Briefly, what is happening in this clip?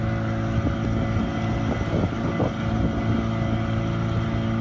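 Motorboat engine running at a steady cruising speed with an even hum, over the rush and splash of water along the hull.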